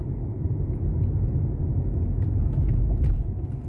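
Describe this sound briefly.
Car cabin noise while driving: a steady low rumble of engine and tyres on the road, with a few faint clicks.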